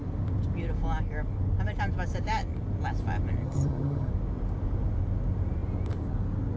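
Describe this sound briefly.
Steady low road and engine rumble inside a moving car's cabin, with a voice speaking now and then over it.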